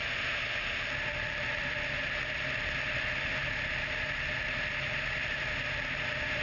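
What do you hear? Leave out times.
Helicopter in flight: steady turbine and rotor noise.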